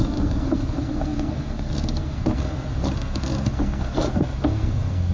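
Steady road and wind rumble from a moving bicycle, picked up by a Fly6 rear camera light mounted on it, with scattered clicks and rattles, two of them louder about two and four seconds in.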